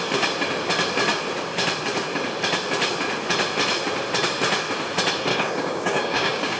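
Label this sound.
freight train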